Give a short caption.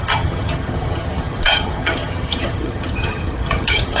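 Metal spoon scraping and clinking against a ceramic plate as a thick paste is stirred and spread. The clinks come at irregular intervals.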